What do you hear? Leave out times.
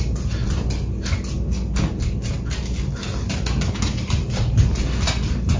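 A dog's claws clicking and tapping irregularly on a hardwood floor, faint.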